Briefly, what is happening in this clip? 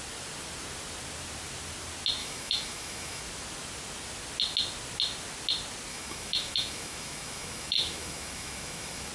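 Radiation Alert Inspector EXP Geiger counter clicking with its audio on, about a dozen sharp clicks at irregular intervals, some in quick pairs, each one a detected radiation count as the probe sits on a granite tile.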